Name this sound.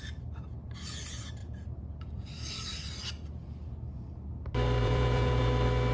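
jointer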